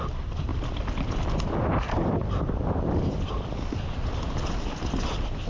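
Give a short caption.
A downhill mountain bike ridden fast down a dry dirt trail: tyres on dirt and the bike's chain and suspension rattling, with repeated knocks over bumps, all under heavy wind rumble on the microphone.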